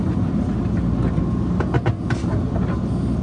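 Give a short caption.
JCB backhoe loader's diesel engine running steadily under working load, with scattered sharp knocks and clatters as the bucket digs into the stony hillside.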